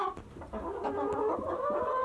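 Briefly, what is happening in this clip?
Chickens clucking and calling close by.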